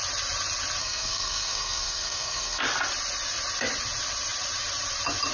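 Chopped leeks, carrots and onion frying in oil in a non-stick pan, a steady soft sizzle. A few sharp taps come in the second half.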